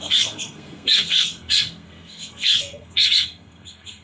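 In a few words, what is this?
woodswallow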